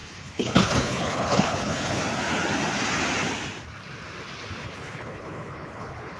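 Small waves washing onto a sandy beach, with wind on the microphone. A couple of knocks about a second in; the loud rushing noise then drops off suddenly a little past halfway, leaving a quieter steady wash.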